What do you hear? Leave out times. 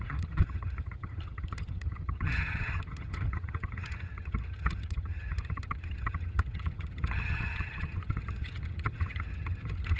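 Mountain bike ridden over a snowy, rutted forest trail, heard from a camera on the bike: a steady rumble of the tyres on snow and frozen ground with constant rattling and clicking of the bike, and a few sharper thumps over bumps.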